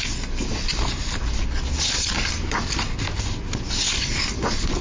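Pages of a photobook being turned and handled by hand: paper swishes about every two seconds, with small taps and rustles between them.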